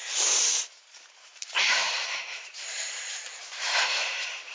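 A hiker breathing hard close to the microphone: three loud breaths, about half a second in, around two seconds in and near four seconds, over a faint hiss.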